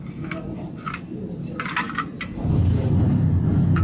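Sharp metal clicks and scraping as a butane canister is worked into the inlet of a portable gas stove, with a loud cluster of clicks about two seconds in and more near the end, and a low handling rumble in between.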